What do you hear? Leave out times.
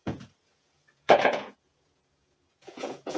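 A string of separate knocks and clunks from handling, about a dozen short ones with quiet gaps between them.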